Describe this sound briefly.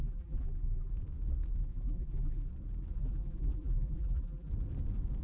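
Heavy rain pattering on a car's roof and windshield, heard from inside the moving car over a steady low road and engine rumble.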